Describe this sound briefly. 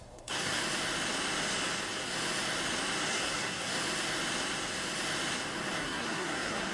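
A few light clicks.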